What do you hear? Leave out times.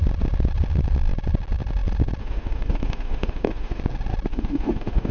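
Muffled low rumble with frequent crackles and knocks from a camera microphone plunged in the water: water noise and handling noise.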